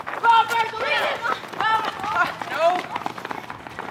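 A group of kids shouting and yelling as they sprint across asphalt, with many running footsteps on the pavement.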